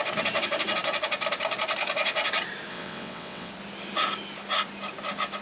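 Cotton bud rubbing back and forth over a plastic scale-model tank hull to wipe away excess wash: quick, even scrubbing strokes for the first two and a half seconds, then a couple of single strokes near the two-thirds mark.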